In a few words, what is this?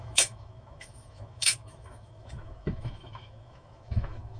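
kindling wood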